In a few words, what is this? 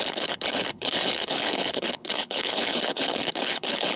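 can scraping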